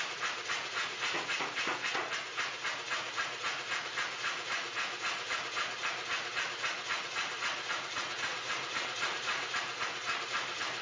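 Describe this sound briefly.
Say-Mak pneumatic power hammer running with a rapid, steady knocking rhythm.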